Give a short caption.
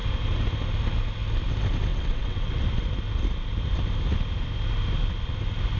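A 2008 Yamaha Roadliner's V-twin engine runs steadily at cruising speed, mixed with the rush of wind and road noise while riding.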